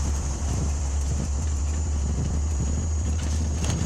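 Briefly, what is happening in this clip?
Scania OmniLink CL94UB city bus driving, heard from inside: the engine's low drone changes pitch several times as the bus speeds up and shifts gear.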